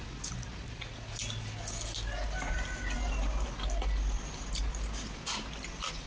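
A person chewing and biting into a piece of KFC fried chicken, with scattered short clicks throughout and a low rumble for a second or two around the middle.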